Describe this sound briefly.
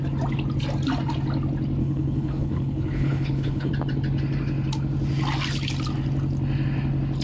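Water splashing and trickling around a man moving in deep water.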